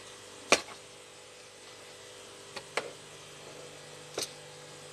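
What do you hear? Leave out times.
About six sharp knocks and clicks as the opened metal inverter case and its circuit board are handled and moved on a workbench.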